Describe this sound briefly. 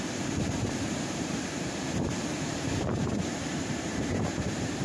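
Strong storm wind blowing, with a steady rush and sharper gusts that buffet the phone's microphone several times.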